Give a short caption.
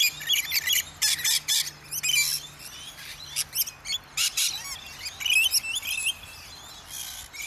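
A flock of rainbow lorikeets screeching and chattering in short, shrill bursts as they feed, the calls coming in busy clusters with a couple of brief lulls.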